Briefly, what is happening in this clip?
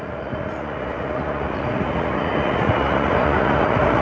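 Jet airliner engines running at the de-icing pad: a steady whine over a broad rushing noise that swells and drops off abruptly several times.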